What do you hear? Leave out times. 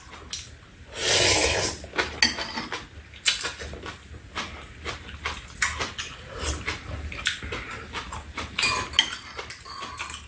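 Metal spoons and chopsticks clinking and scraping against ceramic bowls during a meal, with chewing and slurping of bean sprout soup and rice.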